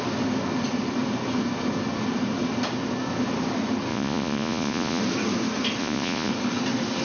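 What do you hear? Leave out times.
Commercial wok range in a Chinese kitchen running with a loud, steady roar of gas burners and extraction, with a few sharp metal clanks of a ladle against a wok.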